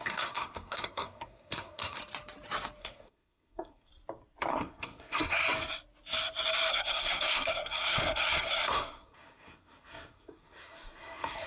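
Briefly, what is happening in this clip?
Hand work on a Honda XR400's rear wheel as it goes back into the swingarm: metal clinks, scrapes and knocks from the axle, spacers and brake caliper bracket, in irregular bursts with pauses.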